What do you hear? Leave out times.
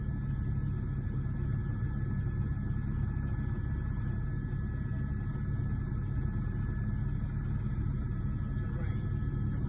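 An Airbus AS350 Ecureuil helicopter in cruise flight, heard from inside the cockpit: the steady drone of the main rotor and single turbine engine. Thin, steady whining tones sit above the drone.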